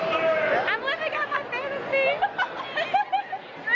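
Several girls' voices chattering over one another in lively, high-pitched talk.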